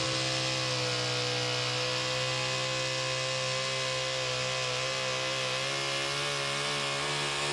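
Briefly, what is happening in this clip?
A Pro Stock four-wheel-drive pulling truck's engine revs up and runs at full throttle, steady and high, as the truck pulls the sled.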